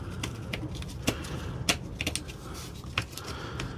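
Irregular sharp clicks and taps of plastic parts as the trigger switch assembly of a DeWalt DCF899 impact wrench is handled and pressed into its plastic housing.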